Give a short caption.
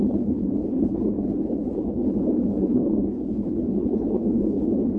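Steady, dense underwater rushing noise with a gurgling quality, even throughout and without any distinct events.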